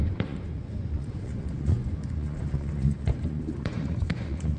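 Fireworks shells bursting: five sharp bangs, two near the start and three close together about three to four seconds in, over a continuous low rumble of the display.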